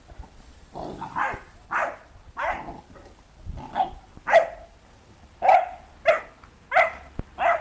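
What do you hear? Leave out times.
Fila Brasileiro dog barking repeatedly.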